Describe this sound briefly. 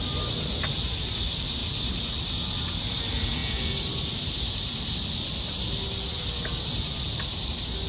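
Steady high-pitched chirring of insects, with a low rumble underneath.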